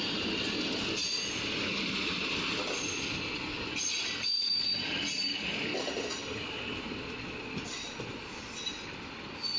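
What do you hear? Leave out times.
A Romanian 060-DA diesel-electric locomotive hauls a passenger train past.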